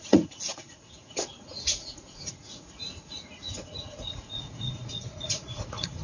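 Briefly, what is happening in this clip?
Close-up eating sounds: fried tripe being chewed and bitten, scattered crackles and mouth clicks.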